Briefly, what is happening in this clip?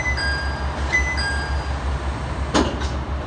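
Diesel railcar engine idling with a steady low throb while the train stands at the platform.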